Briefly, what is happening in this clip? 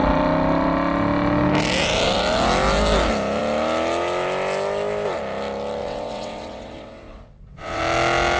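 Aston Martin V8 Vantage's V8 engine through an aftermarket Fi catless, X-pipe, valved exhaust with the valves open, revving hard under acceleration.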